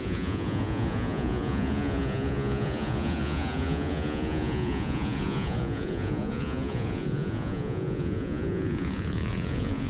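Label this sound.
dirt bike engine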